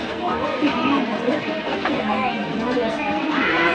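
Indistinct voices of nearby people talking in a busy indoor shopping mall, with a higher-pitched voice rising near the end.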